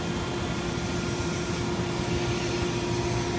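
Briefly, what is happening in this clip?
Steady electrical machinery hum in a factory, with a constant mid-pitched tone over a low drone.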